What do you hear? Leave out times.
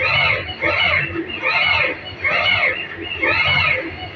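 Stepper motor driving a ball-screw axis in short repeated moves.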